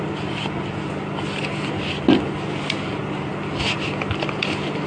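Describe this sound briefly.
Polymer pistol parts being handled on a hard plastic case.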